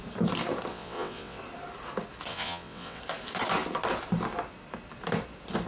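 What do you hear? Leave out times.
AED electrode pads being peeled off their backing liner and pressed onto a CPR manikin's chest: faint peeling, crinkling and handling rustles with a few short taps.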